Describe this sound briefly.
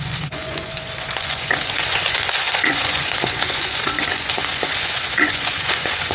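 Chopped onion sizzling in hot ghee in a kadhai, being softened until just translucent rather than browned.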